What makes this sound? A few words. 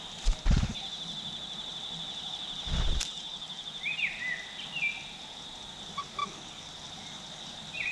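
nature ambience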